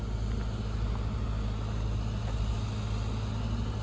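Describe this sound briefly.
Engine idling steadily: a low, even hum.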